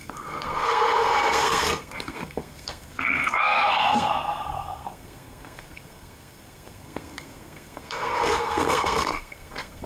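A person slurping hot miso soup from a bowl, once near the start and again about seven and a half seconds in, with a loud, long breathy exhale after the first sip.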